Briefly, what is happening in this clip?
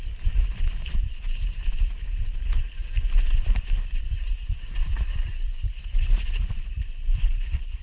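Bird Aeris One45 mountain bike descending a steep, wet, muddy trail: a loud, uneven low rumble of wind and rough ground on the camera microphone, tyres hissing over the wet mud, and a few sharp clicks from the bike rattling over bumps.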